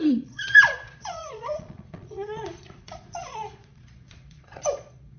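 A dog whining and whimpering in a run of high, falling cries over about four seconds, with one more cry near the end. It is anxious over its stuffed toy lying in a metal tub that it is too scared to reach into.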